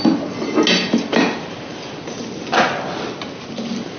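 A handful of light metallic clinks and taps, irregularly spaced, each ringing briefly: steel tongs and a handled top tool knocking against the anvil and hot stock as the work is repositioned.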